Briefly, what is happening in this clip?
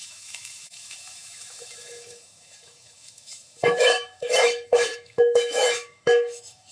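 Small prawns sizzling in oil in a nonstick frying pan, stirred with a wooden spatula.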